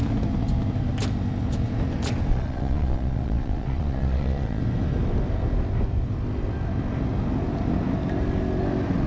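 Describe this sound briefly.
Yamaha TW200's single-cylinder engine running under way, with heavy low wind rumble on the camera microphone.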